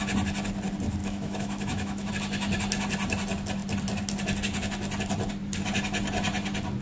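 A coin scratching the coating off a paper scratch-off lottery ticket: rapid short strokes, with a brief pause about five and a half seconds in.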